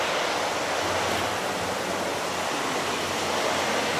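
Steady running noise of Lionel O gauge model trains rolling on their track.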